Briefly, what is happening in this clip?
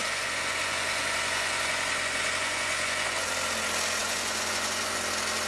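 Front-end loader's engine running at a steady idle, with a higher tone that comes and goes, while the loader hoists a truck engine and transmission.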